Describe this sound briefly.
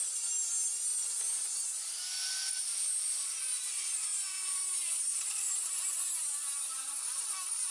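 Angle grinder with a cut-off disc cutting through the quad's tubular steel frame: a steady hissing grind over the motor's whine.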